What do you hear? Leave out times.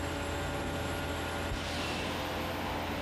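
Sewer vacuum truck's engine and vacuum blower running steadily while the tube sucks water from a storm-drain catch basin.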